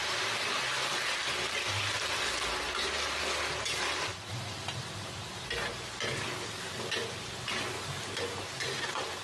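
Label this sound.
frying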